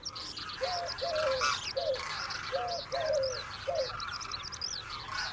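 Birds calling: a low cooing in a three-note phrase, heard twice, over fainter high chirping of small birds.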